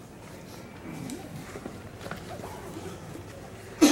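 Low background chatter of people in a room, with faint, indistinct voices.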